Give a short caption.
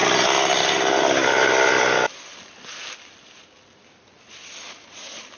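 Chainsaw cutting into a standing tree trunk, its engine pitch wavering under load.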